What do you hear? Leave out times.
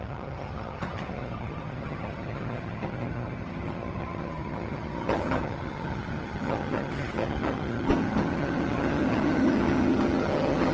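Toyama Chiho Railway 14760 series electric train slowing down.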